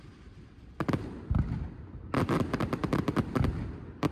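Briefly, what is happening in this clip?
Fireworks display going off: a few separate heavy bangs.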